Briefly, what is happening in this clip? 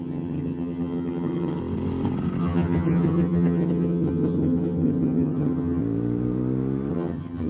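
Motorcycle engine running under way.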